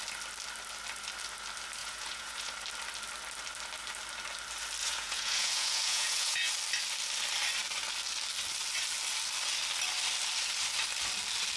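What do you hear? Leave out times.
Korean vegetable pancake (jeon) frying in plenty of oil on a cast iron pot-lid griddle, with a steady sizzle.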